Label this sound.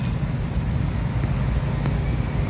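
rustle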